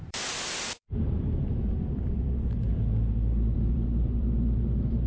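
A half-second burst of static-like hiss that cuts off abruptly, then the steady low rumble of a van driving along a road, heard from inside the vehicle.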